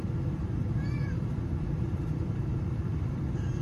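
Steady low cabin roar of a Boeing 777-200 on approach, heard from a window seat behind the wing: engine and airflow noise. A little over half a second in, a brief high cry rises and falls above the roar.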